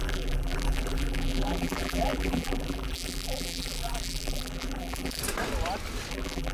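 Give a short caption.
Niner Jet 9 RDO full-suspension mountain bike riding over a dirt singletrack: steady tyre-on-dirt noise with low rumble and scattered rattles and clicks from the bike.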